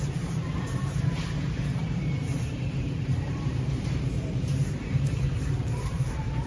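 A steady low rumble, with faint thin tones drifting in and out above it.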